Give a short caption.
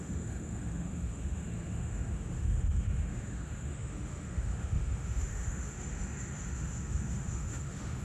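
Evening insect chorus.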